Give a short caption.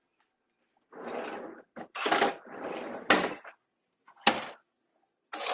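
Metal cutlery and kitchen utensils clattering into a kitchen drawer's utensil tray, in a series of irregular rattles and clinks with short pauses between them.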